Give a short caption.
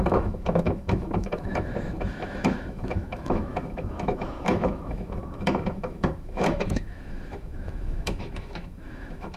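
Irregular small clicks and taps of a screwdriver turning out the ground-wire bolt inside an electric range's sheet-metal cabinet, metal tapping on metal.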